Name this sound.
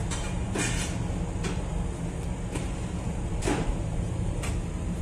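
bread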